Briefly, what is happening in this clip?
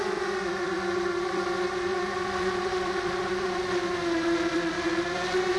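Motors and propellers of a Millennium Falcon model FPV drone whining steadily in flight, close to the onboard camera.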